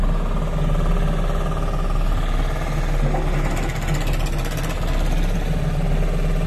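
A fishing trawler's inboard diesel engine idling steadily, a constant low, even throb.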